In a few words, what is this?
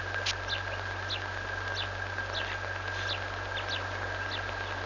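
bird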